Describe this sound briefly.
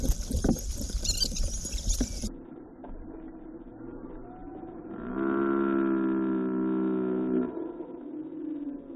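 Water sloshing and splashing close around a small paddle boat as a wooden paddle is worked, with sharp knocks of the paddle against the hull.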